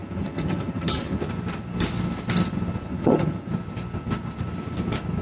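Irregular light clicks and ticks from small metal vape coil parts and tools being handled, with a fuller knock a little past two and a half seconds in.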